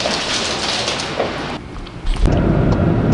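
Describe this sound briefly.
A dog's claws clicking and scraping on a hardwood floor as it trots about.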